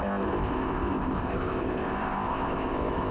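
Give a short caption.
Peugeot 106 Maxi rally car's four-cylinder engine at full throttle, heard from inside the cabin.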